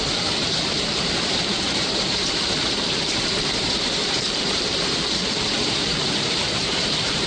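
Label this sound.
rain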